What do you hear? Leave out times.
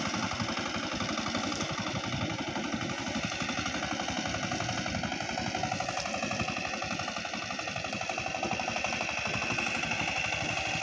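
Two-wheel power tiller's single-cylinder diesel engine running steadily with a fast, even chugging as the machine drives through a rice paddy.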